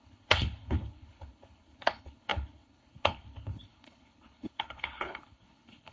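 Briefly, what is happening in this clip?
Moluccan cockatoo's beak biting and tapping at the hard, dry rind of a whole squash: a dozen or so sharp, irregular clicks.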